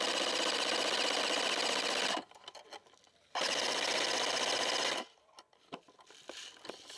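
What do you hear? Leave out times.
Airsoft electric rifle firing on full auto.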